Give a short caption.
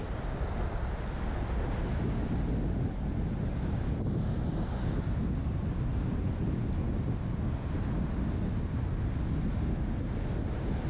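Strong wind buffeting the microphone over breaking surf.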